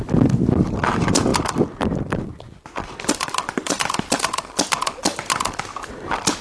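Paintball markers firing in the woods: many sharp, irregular cracks, several a second, mostly from about three seconds in. Before that, rustling steps through dry leaf litter.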